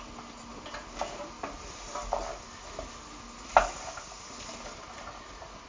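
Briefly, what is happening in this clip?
Wooden spoon stirring chopped vegetables in a stainless steel saucepan as they fry in oil with a low sizzle.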